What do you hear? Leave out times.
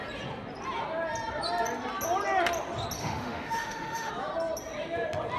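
Basketball dribbled on a hardwood gym floor during play, with repeated bounces, sneaker squeaks and voices calling out across the court.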